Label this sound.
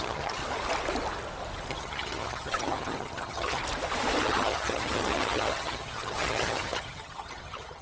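water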